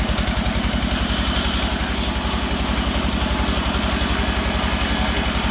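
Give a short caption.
Vertical band sawmill running steadily while a teak log is sawn lengthwise into boards: an even machine drone with a low, regular rhythm, and a few short louder hisses as the blade cuts.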